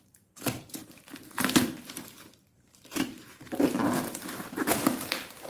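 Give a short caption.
A cardboard parcel being torn open by hand, with plastic bubble wrap crinkling as it is handled: irregular rips, crackles and rustles with short pauses between them.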